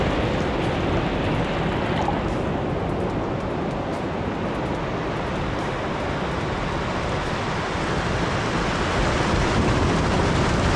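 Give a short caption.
Surf washing in over a shallow beach shore close to the microphone.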